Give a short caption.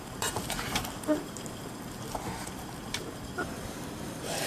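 Kitchen utensil sounds.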